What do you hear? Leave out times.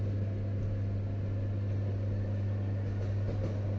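ED9M electric multiple unit running, with a steady deep electrical hum and a whine that slowly rises in pitch as the train gathers speed.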